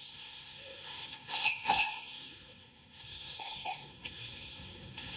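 Steam hissing from the open cylinder drain cocks of the 10¼-inch gauge steam locomotive Agapanthus in long bursts with short gaps, as condensed water is blown out of the cylinders while it moves off. Two sharp, loud blasts come close together about one and a half seconds in.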